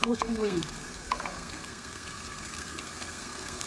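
Chopped shallots sizzling in hot oil in a nonstick wok, with a wooden spatula knocking and scraping against the pan in the first second and a half, then a steady sizzle.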